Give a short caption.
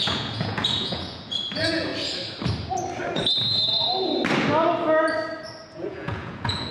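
Basketball game sounds in an echoing gym: players' shouts and calls over the thud of a basketball being dribbled on a hardwood floor.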